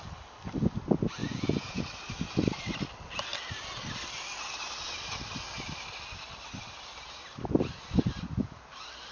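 Small electric drive motor and gearbox of a 1:18 scale RC rock crawler whining, its pitch wavering up and down as the throttle changes while it crawls through loose sand. Irregular low thumps come in bunches near the start and again near the end.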